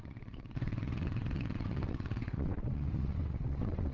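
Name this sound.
motorcycle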